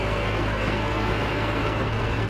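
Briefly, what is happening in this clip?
Mahindra tractor's diesel engine running steadily, heard loud and close from the driver's seat.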